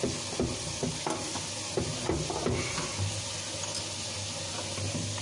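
Tap water running down the drain through a newly fitted plastic sink trap, a steady hiss, during a flow test for leaks. Scattered light clicks and knocks are heard over it.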